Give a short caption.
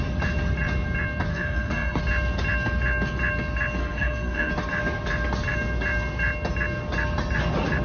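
Covered hopper cars rolling past a level crossing: a steady low rumble of wheels on rail.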